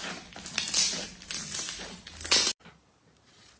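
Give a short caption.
Slime handled by hand.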